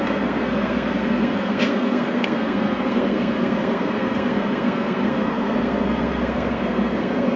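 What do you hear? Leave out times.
Steady mechanical hum of a kitchen appliance or fan, with a few faint ticks as a serrated bread knife saws through a loaf of banana bread.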